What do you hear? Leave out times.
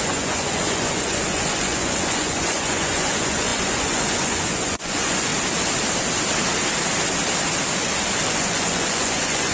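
Floodwater rushing: a swollen, fast-flowing river and water gushing out of a drain opening in a wall, a steady rush of water.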